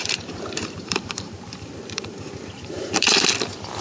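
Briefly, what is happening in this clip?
Stones and nuggets clicking and knocking together as a hand picks them out of loose, stony dirt.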